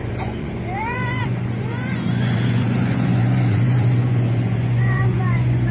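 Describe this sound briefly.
Short high voice calls over a steady low motor hum.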